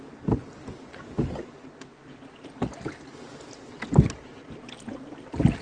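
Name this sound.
oars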